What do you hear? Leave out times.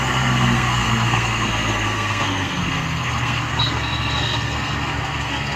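Tipper dump truck's diesel engine running at raised revs to drive the hydraulic hoist as the body lifts and tips its load of stone dust, the engine pitch stepping up and down.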